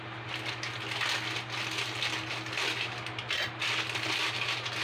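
Plastic wrapper of an instant-noodle packet crinkling and tearing in short crackles as it is opened by hand, over a steady low hum.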